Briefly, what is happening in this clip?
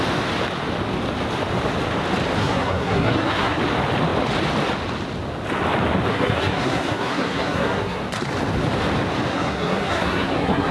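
Ocean waves washing onto a sandy shore.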